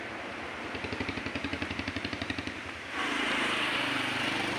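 Road traffic heard from a moving vehicle. About a second in comes a rapid, even putt-putt of an engine, about eight pulses a second, for nearly two seconds. Then at about three seconds in a louder rush of engine and road noise comes in suddenly and holds.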